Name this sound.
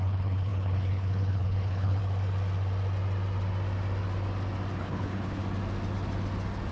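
tractor engine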